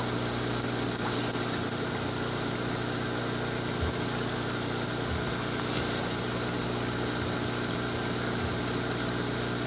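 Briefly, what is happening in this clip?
Aquarium pump humming steadily with a high-pitched whine, and a few faint clicks.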